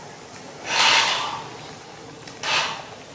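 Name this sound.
breath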